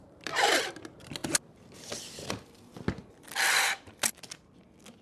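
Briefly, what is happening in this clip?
Large cardboard bike shipping box being torn open and pulled off: cardboard ripping, scraping and rubbing in uneven strokes.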